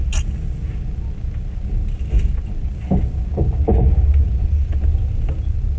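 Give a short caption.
Steady low rumble of a train running on the rails, heard from inside a passenger carriage.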